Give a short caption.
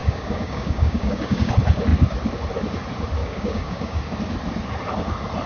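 Passenger coaches of an express train rushing past at speed on the next track, with a dense rattle and clatter of wheels over the rail joints.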